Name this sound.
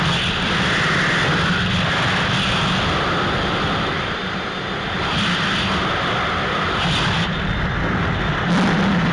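wind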